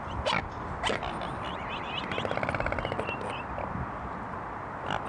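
Animal calls: two short, sharp bark-like calls about half a second apart, then a fast rattling call lasting about a second, with small chirps above a steady outdoor hiss.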